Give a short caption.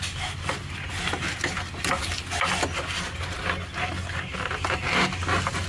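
Hands working around an engine's intake manifold and wiring harness: scattered clicks, taps and rattles of plastic and metal parts.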